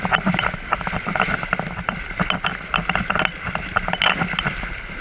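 Horses wading through shallow water, their legs splashing at an irregular pace of a few splashes a second.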